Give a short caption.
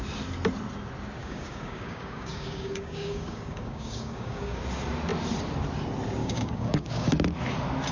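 Handling noise as a sewer inspection camera's push cable is fed down the line.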